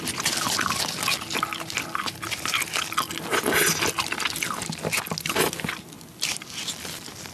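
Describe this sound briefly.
King crab being eaten up close: the claw's shell cracking and snapping as gloved hands break it open and pull out the meat, mixed with chewing, in irregular clusters with a few louder cracks.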